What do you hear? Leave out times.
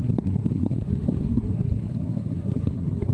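Delta IV Heavy's three RS-68 engines in ascent: a steady low rumble that slowly fades as the rocket climbs away.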